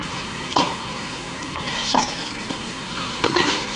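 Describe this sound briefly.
Tennis ball struck back and forth by rackets in a long baseline rally on clay.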